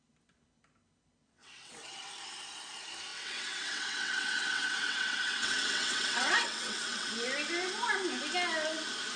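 Bathtub faucet turned on: water starts pouring from the spout into a filled tub about a second in and runs steadily, growing louder over the next few seconds. Over the last few seconds some squeaky tones glide up and down over the water.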